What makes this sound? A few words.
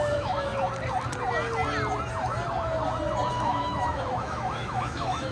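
siren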